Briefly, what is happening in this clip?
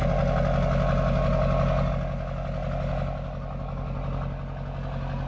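Lifted Chevrolet pickup's turbo-diesel V8 idling steadily, heard from beneath the truck near the exhaust tip.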